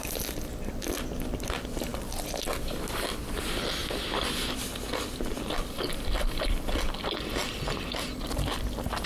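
Close-up crunching and chewing of a mouthful of lettuce wrap (ssam) with rice and meat: a dense run of short crisp crunches from the fresh lettuce leaves, loudest about six seconds in.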